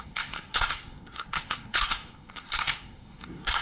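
Mechanism of an ARMA Glock 18 shell-ejecting toy blaster, made of ABS, nylon and metal, being worked by hand. It gives a series of sharp plastic-and-metal clicks, several in quick pairs, about one every half second to second.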